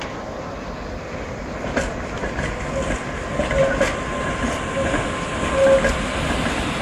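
A coupled pair of Tatra T3 tramcars running past on street track: a low rumble with scattered clicks from the wheels on the rails, a few brief wheel squeals in the middle, growing louder toward the end.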